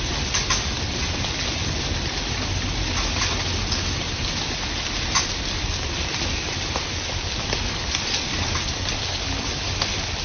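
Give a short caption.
Steady outdoor noise like light rain falling: an even hiss with scattered light ticks over a low rumble.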